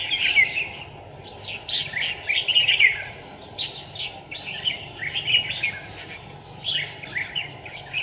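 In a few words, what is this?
bulbul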